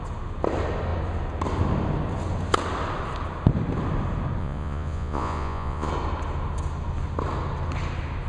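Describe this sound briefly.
Tennis ball being bounced on the court and struck with a racket: a string of sharp hits and bounces, a few standing out louder, over a steady low hum.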